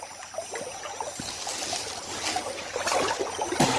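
River water trickling, with several splashes as a speared bocachico thrashes at the surface on the spear shaft; the splashes come more often in the second half.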